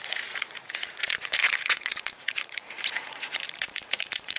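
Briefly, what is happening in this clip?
Cellophane wrapper of a 1975 Topps baseball cello pack crinkling and tearing as it is peeled off the cards, in spells of crackling separated by short pauses.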